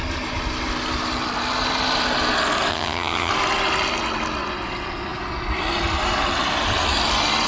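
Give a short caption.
Radio-controlled speedboat running on a pond, its small motor whining with the wash of the hull on the water.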